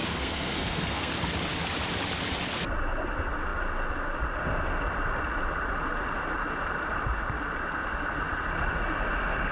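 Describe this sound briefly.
Rushing water.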